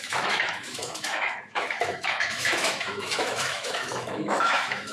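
Backgammon dice rattling as they are shaken and rolled, then checkers clicking against the board as they are moved.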